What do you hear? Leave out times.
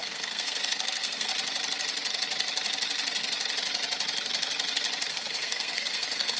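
Homemade soda-can steam engine running, its syringe piston and CD flywheel making a fast, steady mechanical clatter.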